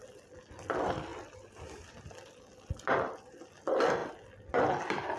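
Metal spoon stirring and scraping thick, creamy risotto in a red glazed ceramic pot, in four separate strokes: about a second in, at three seconds, at four, and just before five.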